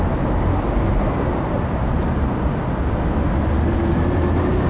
Nae-dong, Gimhae-si, Gyeongsangnam-do, 韓国 - in the Park
in the Park, Traffic Sound, Birds singing
Zoom H2n MS+XY